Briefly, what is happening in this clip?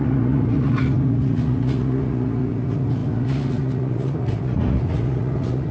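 A steady low machine hum.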